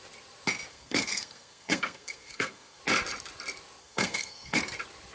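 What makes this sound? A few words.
hammer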